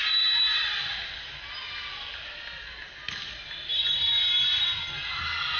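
Busy volleyball-hall ambience: many voices echoing under the high roof, swelling and fading, with a single sharp smack of a volleyball being hit a little past three seconds in.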